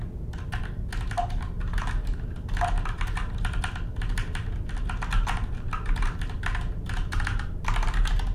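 Typing on a computer keyboard: runs of quick key clicks with brief pauses between them.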